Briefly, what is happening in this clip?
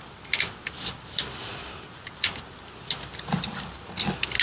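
Screwdriver working the screws and sheet-metal case of a small enclosed switching power supply.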